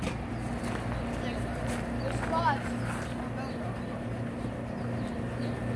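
A steady low motor hum runs throughout. Brief faint voices come in about halfway through.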